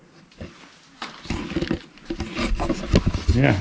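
Handheld camera being turned around: rubbing and rustling handling noise with a few clicks and one sharp knock about three seconds in. A short spoken "yeah" follows near the end.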